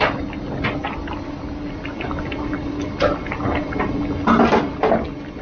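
Liquid pouring and splashing into a large cooking pot of curry, with scattered clinks and knocks and a louder cluster of splashing near the end. A steady low hum runs underneath.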